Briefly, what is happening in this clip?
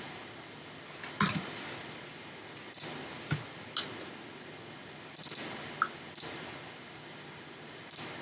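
Scattered sharp clicks of a computer mouse and keyboard, about a dozen, some in quick pairs like double-clicks, over faint room tone.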